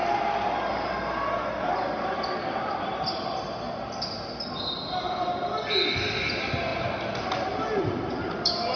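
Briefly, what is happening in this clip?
Basketball bouncing on a hardwood gym floor during play.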